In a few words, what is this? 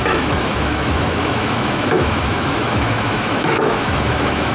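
frying pan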